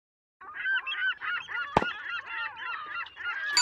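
A flock of birds calling in a dense chorus of many short, overlapping calls, starting suddenly about half a second in. A single sharp click comes near the middle, and a ringing ding sounds at the very end.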